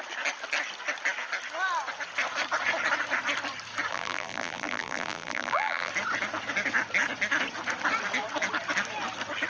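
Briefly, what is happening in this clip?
A large flock of mallard ducks quacking and calling in a busy, continuous chatter of short calls.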